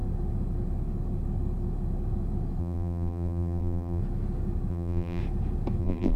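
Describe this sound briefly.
Steady low rumble of the BMW 640d idling, heard from inside the cabin.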